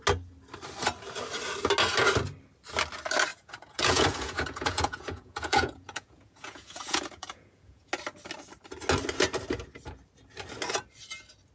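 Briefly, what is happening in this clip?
Small hard objects being handled and set down: irregular clicks, clinks and clatter in short bursts separated by brief silences, with a few sharper knocks standing out.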